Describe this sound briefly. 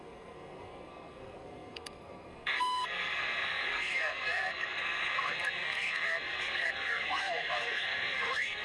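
Radio scanner hissing with harsh static that switches on and off abruptly.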